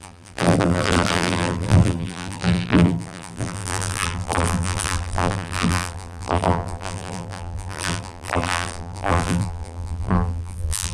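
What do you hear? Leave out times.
Irregular taps, clicks and light scrapes of hands working at a metal baking tray lined with parchment paper, as rounds of cookie dough are laid on it and baked cookies are lifted off.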